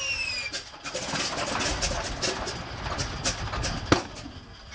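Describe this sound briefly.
Antonov An-2's nine-cylinder radial engine starting up: uneven popping and coughing as the cylinders fire and catch.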